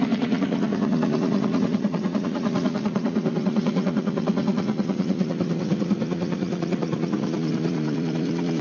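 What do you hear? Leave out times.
Helicopter overhead, its rotor chop pulsing fast and evenly over a steady engine drone.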